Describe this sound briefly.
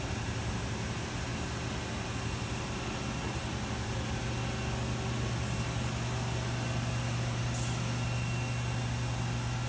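Fadal VMC-4020HT vertical machining center powered up, giving a steady low electrical hum.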